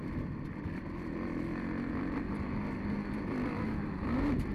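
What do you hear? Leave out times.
Vehicle engine heard from an onboard camera, running hard and revving up and down repeatedly over rough dirt ground, with several sharp knocks along the way.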